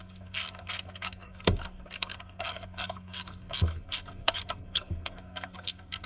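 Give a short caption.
Hand ratchet wrench clicking in quick runs as nuts and bolts are tightened, with a few louder knocks of the tool against metal.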